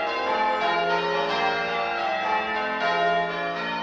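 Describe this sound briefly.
A ring of eight 1954 Gillett and Johnston church bells rung full-circle in changes: a steady, even stream of strikes that overlap and ring on, with a mellow, boomy tone.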